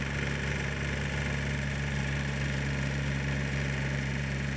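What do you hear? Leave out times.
Caterpillar M312 wheeled excavator's diesel engine idling steadily.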